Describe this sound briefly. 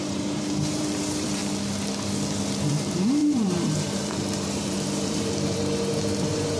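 Chopped onion sizzling steadily in hot oil as it is sautéed with garlic and ginger, stirred with a silicone spatula, over a steady low hum.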